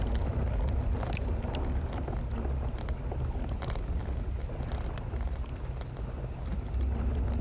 R. dos Malmequeres, Amora, Portugal - Windgusts through palmtree fronds and fibres heard by 3 contactmics
Palm trees trunks are covered with matted dry fibres, the remains of leaf fronds from previous years. It's easy to hide a contact microphone amongst them. They sound when a wind blows. Another contactmic picking up the bassier sound of a bigger branch as it meets the trunk recorded in sync is mixed in.
DIY piezo contact mics: Triton Bigamp piezo preamps